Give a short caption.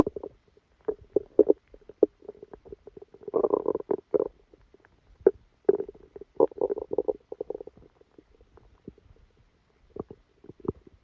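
A person's stomach growling during a stomachache after a meal: a run of short pops and wet gurgles.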